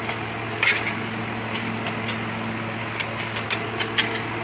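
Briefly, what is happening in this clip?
Steel wool scrubbing a copper sheet to clean it bright for brazing.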